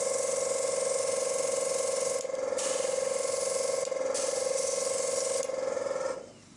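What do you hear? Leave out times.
A small airbrush compressor runs with a steady hum while air hisses through the airbrush.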